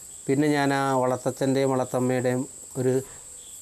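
A man speaking in short phrases, with pauses at the start and near the end. Under it a faint, steady high-pitched whine runs throughout.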